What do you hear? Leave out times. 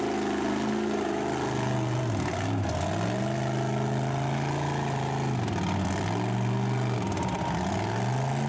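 Lifted mud truck's engine revving up and down repeatedly under load as it churns through a deep mud pit on tractor-tread tyres.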